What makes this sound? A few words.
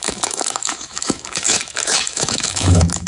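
foil wrapper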